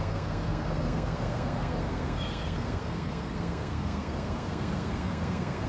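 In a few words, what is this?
rumble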